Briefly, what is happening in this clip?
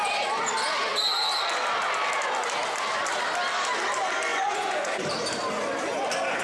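Basketball dribbled on a hardwood gym floor during a game, with crowd and player voices echoing in the gym throughout.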